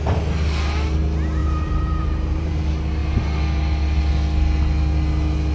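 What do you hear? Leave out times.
Parrot Bebop quadcopter's propellers buzzing steadily as the drone flies low overhead, coming home to land.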